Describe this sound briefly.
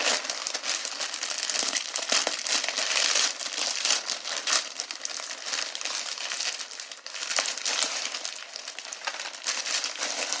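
Plastic mailer bag and plastic packaging crinkling and rustling as they are handled and torn open, with the costume in its plastic bag pulled out.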